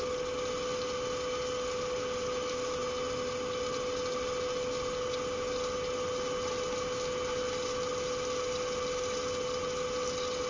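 Chicken wings deep-frying in a wok of hot oil: a steady sizzle under a constant mechanical hum with one steady tone.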